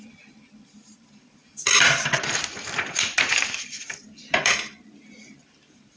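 Metal clattering and clinking against a tabletop with handling noise: a dense run of sharp strokes for about two seconds, then one more short clatter.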